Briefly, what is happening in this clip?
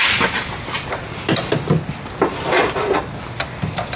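Irregular clicks, knocks and short rubbing noises of hand tools being handled: a ratchet with extensions and a wobble socket knocking and scraping.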